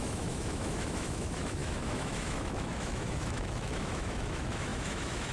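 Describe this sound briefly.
Wind buffeting the microphone of a moving vehicle, a loud rough rumble mixed with road and engine noise.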